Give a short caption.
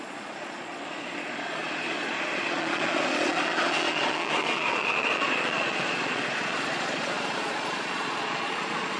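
Motor vehicles passing by.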